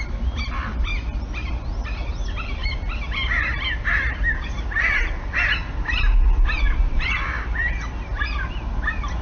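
American crows and a red-shouldered hawk calling: a rapid, overlapping series of short harsh calls. The calls grow busiest and loudest in the middle and thin out near the end.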